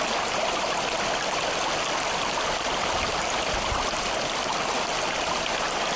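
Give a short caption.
Shallow mountain stream flowing over stones, a steady, even rush of water with trickling.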